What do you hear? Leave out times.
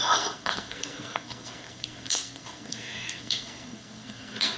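Plastic squeeze bottles of washable paint being squeezed and handled over a paper plate.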